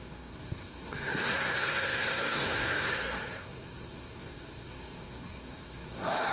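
A person's slow, deep breaths close to the microphone: two long breaths a few seconds apart, the second still going at the end, over a faint steady hiss. A small click comes just before the first breath.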